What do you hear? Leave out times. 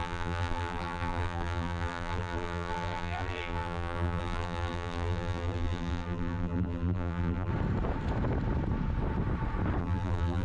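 Wind rushing over the microphone of a bike-mounted camera on a road bike racing at about 30 mph, with a steady high-pitched hum running underneath.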